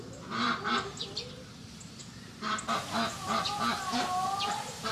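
Waterfowl calling: a few short, repeated honking calls about half a second in, then a longer run of calls from about three seconds on.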